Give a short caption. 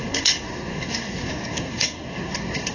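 Scissors snipping a sharp edge off a teacup's rim.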